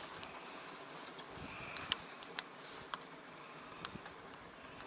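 Scattered sharp clicks and taps from fishing tackle handled by hand while a small lure is rigged, about five in all, the loudest about two seconds in, over a faint outdoor background.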